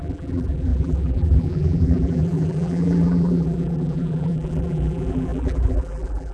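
A car engine running, its pitch rising over a second or so, then holding steady and fading away about five and a half seconds in.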